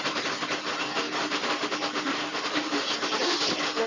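Pencil scratching and rubbing on paper in quick shading strokes, over a faint steady hum.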